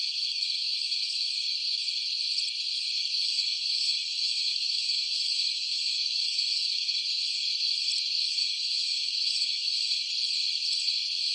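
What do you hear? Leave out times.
A steady, unbroken chorus of insects: a high, shrill chirring, even in level.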